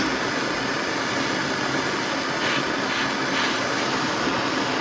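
Small gas torch burning steadily with an even hiss, its flame heating an aluminium tube. A few short clicks come through, one near the start and three a little past halfway.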